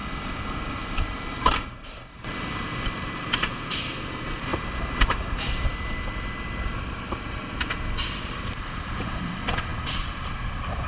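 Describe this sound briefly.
Resistance spot welder with a C-arm gun and copper electrodes, fusing the flange of a replacement rocker panel to the body with a series of welds.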